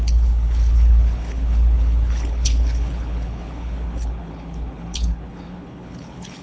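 A person chewing food close to the microphone, with wet mouth sounds and a few sharp clicks. A low rumble runs underneath and stops about five and a half seconds in.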